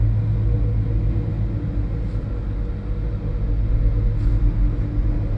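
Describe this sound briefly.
Steady low machine hum with a few faint clicks.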